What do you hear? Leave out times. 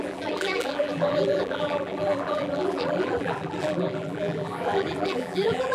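Crowd chatter: several people talking at once in a busy room.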